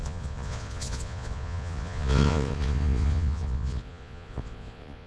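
Off-road 4x4's engine running under load, revved hard about two and a half seconds in with a rise and fall in pitch, then dropping back sharply, with scattered clicks and crackles.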